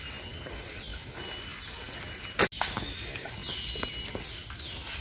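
Tropical forest ambience: insects drone in a steady high-pitched tone, with short bird calls over it and faint ticks. A sharp click comes about halfway through.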